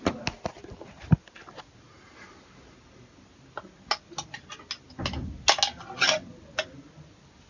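Scattered small clicks and knocks from handling a glass jar and twisting its lid, with a few short rustling noises near the end.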